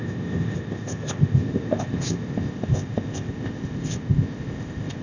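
Felt-tip marker writing on paper: faint, short scratchy strokes as letters are written one after another.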